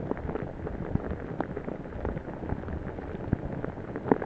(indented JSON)
{
  "title": "Vilnius, Lithuania, moving ice in river",
  "date": "2021-03-03 13:20:00",
  "description": "Moving ice in river Neris. Recorded with contact microphones and geophone",
  "latitude": "54.69",
  "longitude": "25.26",
  "altitude": "90",
  "timezone": "Europe/Vilnius"
}